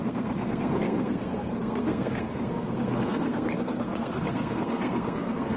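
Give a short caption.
Bamboo train (norry) running along the rails: the steady drone of its small engine.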